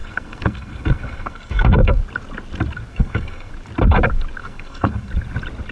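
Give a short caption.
Kayak paddle strokes.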